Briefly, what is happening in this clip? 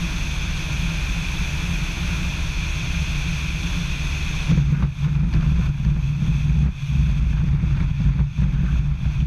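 Light aircraft's piston engine and propeller running, with a steady rush of air.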